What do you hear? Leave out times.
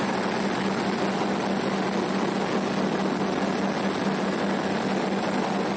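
Steady drone of a Comco Ikarus C42B ultralight's engine and propeller in flight, heard from inside the cockpit together with a dense rush of air.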